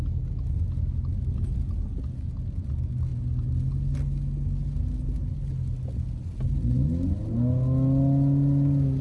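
Car engine and road rumble heard from inside the cabin. About six and a half seconds in, the engine revs rise as the car accelerates, hold steady and louder for a moment, then ease off.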